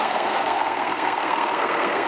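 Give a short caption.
Vintage farm tractor engines running as the tractors drive past one after another.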